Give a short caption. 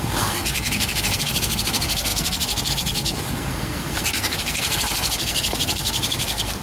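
Wooden hand-drill spindle spun back and forth between the palms in the notch of a hearth board, with a pinch of sand in the notch for grip.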